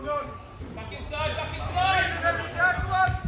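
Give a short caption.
Players' voices calling out across a football pitch, with a few ball kicks.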